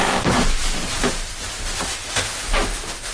Sound effects > Objects / House appliances
A series of me recording multiple takes in a medium sized bedroom to fake a crowd. Clapping/talking and more atypical applause types and noises, at different positions in the room. Here interacting with different objects and stuff. Recorded with a Rode NT5 XY pair (next to the wall) and a Tascam FR-AV2. Kind of cringe by itself and unprocessed. But with multiple takes mixed it can fake a crowd. You will find most of the takes in the pack.